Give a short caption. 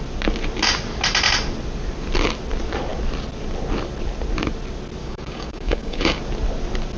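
A person biting and chewing crunchy pizza crust close to the microphone, with many short, irregular crunches.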